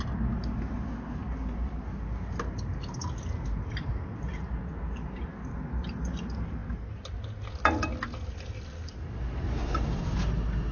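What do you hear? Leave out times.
Water poured from a plastic measuring cup onto dry oats and raisins in a cooking pot, a steady pour.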